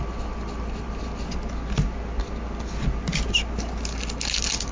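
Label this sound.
card pack wrapper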